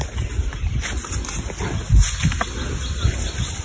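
A cow moving and feeding: irregular low thuds and grass rustling, with one louder low thump about two seconds in.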